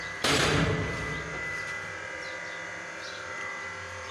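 A single sharp metallic clang from a manual soap-stamping punch press about half a second in, ringing away over about a second. Then the steady hum of running soap-making machinery.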